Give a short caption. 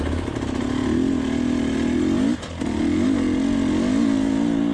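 Dirt bike engine running under a rider's throttle on a trail, its revs rising and falling.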